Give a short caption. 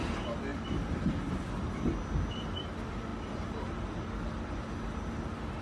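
Subway car running: a steady rumble and rattle of the train heard from inside the car.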